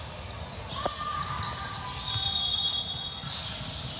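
Basketball being dribbled and sneakers pounding on a gym's hardwood floor as youth players run the ball up the court, echoing in a large hall. A single sharp thump comes about a second in, and a brief high squeak near the middle.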